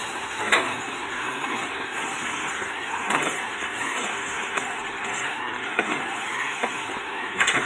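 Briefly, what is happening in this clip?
Automated side-loader garbage truck running at the curb while its lift arm dumps a trash cart into the hopper and lowers it again.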